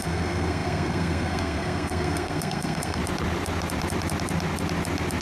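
Repeated clicks from the arrow button on a Bushnell Trophy Cam HD Aggressor trail camera's keypad, pressed over and over to step the interval setting up. The clicks come in runs of several a second, with a short pause after the first few, over a steady low hum.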